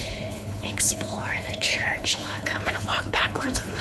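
A woman whispering quietly, over a faint steady low hum.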